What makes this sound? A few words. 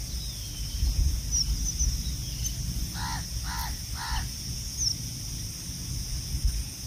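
crow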